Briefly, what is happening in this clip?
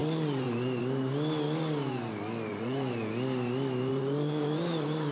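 Sportbike engine running at high revs through a long wheelie.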